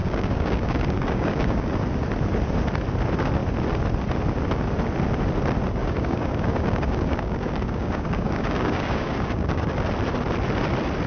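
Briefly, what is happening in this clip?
Steady wind rush over the microphone of a sport motorcycle riding at speed, mixed with engine and road noise.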